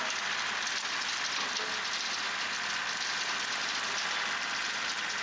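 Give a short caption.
John Deere 790 compact tractor's three-cylinder diesel engine running steadily.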